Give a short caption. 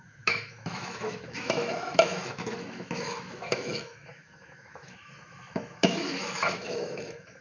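Metal spoon and ladle clinking, knocking and scraping against cooking pots and pans, in irregular clattery bursts while food is stirred and turned.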